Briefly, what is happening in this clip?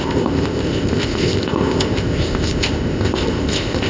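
Several short, sharp knocks of tennis balls bouncing and being struck on an outdoor hard court, irregularly spaced, over a steady low background hum.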